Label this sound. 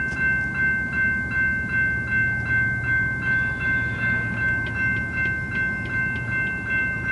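crossing bell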